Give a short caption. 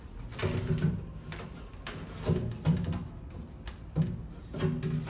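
PVC pipe pieces being handled and adjusted on the rim of a glass tank: irregular knocks, clicks and scrapes of plastic against plastic and glass.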